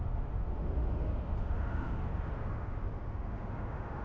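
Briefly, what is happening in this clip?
Steady wind and road rush from riding a motorbike along a street, the wind rumbling heavily on the camera's microphone.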